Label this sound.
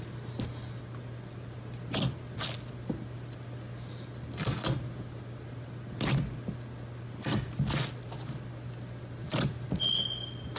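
slime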